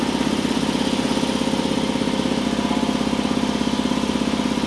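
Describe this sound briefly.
A motor running with a steady drone and a fast, even pulse.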